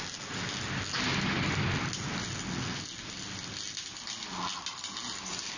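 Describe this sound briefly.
Automatic arc welding on a steel tank shell: a steady crackle and hiss from the torch on a column-and-boom welding manipulator.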